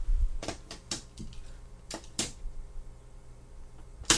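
Light plastic clicks and taps, about seven spread over the first two and a half seconds, as die-cast toy cars are set into a plastic track's starting gate. Near the end comes one sharper snap from the gate lever as it is released.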